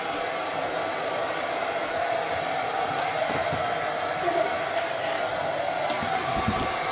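Handheld hair dryer running steadily: an even rush of blowing air with a constant hum in it.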